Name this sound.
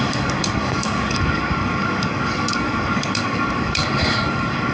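Lego bricks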